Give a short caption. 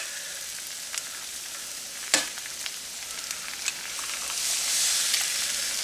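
Bacon, hash browns and eggs sizzling on an electric nonstick griddle, with two sharp taps as an egg is cracked.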